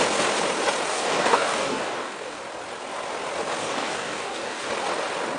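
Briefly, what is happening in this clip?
Waves washing on the shore, swelling and easing in slow surges.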